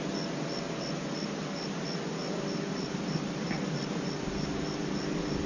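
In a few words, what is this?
cricket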